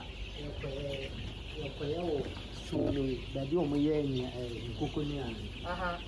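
A large flock of four-week-old layer chicks calling in a poultry house: a steady high chorus with many short individual calls rising above it.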